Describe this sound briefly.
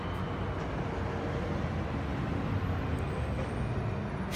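Steady low rumble of vehicle engines.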